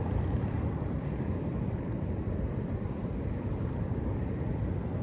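Steady, rough rumble of wind buffeting the microphone outdoors, strongest at the low end, with no clear engine note standing out.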